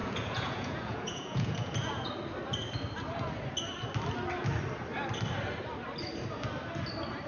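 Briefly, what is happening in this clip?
Several basketballs bouncing irregularly on a hardwood gym floor during warm-up dribbling and shooting, echoing in a large gymnasium, with short high squeaks and chatter of people in the gym.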